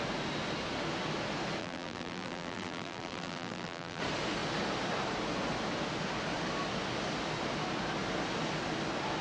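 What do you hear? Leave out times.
Steady, even rushing noise at a constant level with no distinct events, the kind heard on a windy high-rise balcony or from distant surf.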